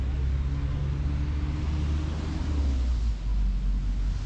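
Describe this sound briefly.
Street traffic on a wet road.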